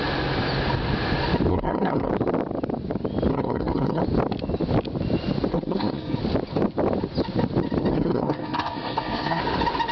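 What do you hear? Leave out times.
Strong wind buffeting the microphone: a loud, gusty rumbling rush, with a few faint high tones now and then.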